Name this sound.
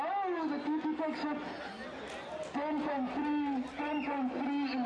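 race car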